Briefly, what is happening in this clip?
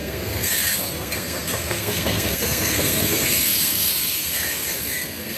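Freight train's covered hopper and tank cars rolling past: a steady rumble of steel wheels on rail, with high-pitched wheel squeal that comes and goes.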